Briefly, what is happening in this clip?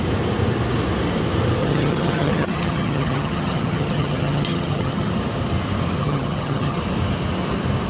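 Steady low roar of a glassblowing studio's gas-fired furnace and glory-hole burners.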